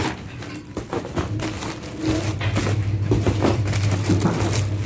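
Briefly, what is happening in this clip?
Plastic film on wrapped picture frames crinkling and crackling as the frames are handled and shifted.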